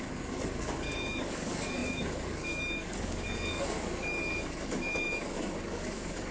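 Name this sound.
forklift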